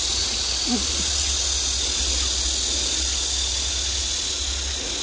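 Steady high-pitched chorus of insects that drops away near the end, over a low rumble.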